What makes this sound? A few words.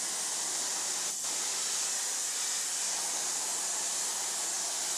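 pressure washer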